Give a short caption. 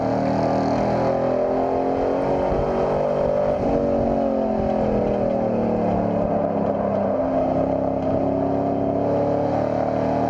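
Race pickup truck's engine heard from inside the cab during a race, running hard.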